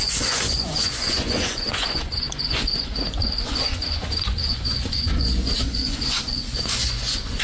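A cricket chirping steadily, a high pulsed trill repeating about four times a second. Scattered clicks and knocks, and a low bump about four and a half seconds in, sound over it.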